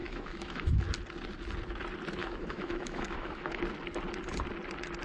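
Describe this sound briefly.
Bicycle tyres rolling over a gravel road: a dense, irregular crackle of small stones popping and crunching under the wheels.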